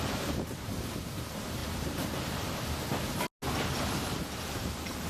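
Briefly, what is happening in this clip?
Steady rushing hiss of water spraying onto a wash plant's rubber conveyor belt as wet rocks ride along it, with the plant's machinery running underneath.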